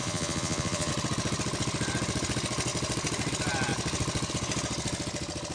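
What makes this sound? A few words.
ATV engine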